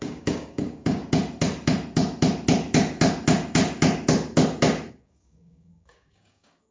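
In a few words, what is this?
hammer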